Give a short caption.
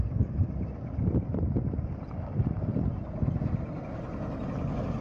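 Small pickup truck's freshly rebuilt gasoline engine running as the truck drives up toward the listener.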